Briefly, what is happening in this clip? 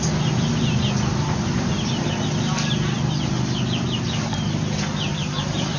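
Birds chirping in quick runs of short high notes, over a steady low hum.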